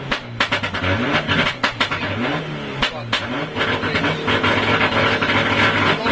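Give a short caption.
Rally-prepared Mitsubishi Lancer Evolution's turbocharged four-cylinder engine heard from inside the cabin, driven hard with the revs climbing and dropping again and again as it shifts through the gears.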